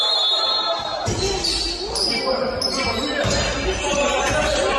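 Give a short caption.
Live basketball game sound in a reverberant gym.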